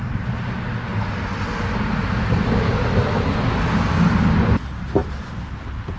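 Steady low outdoor background rumble that swells in the middle and breaks off abruptly about four and a half seconds in, then carries on more quietly, with a couple of short sharp clicks just after the break.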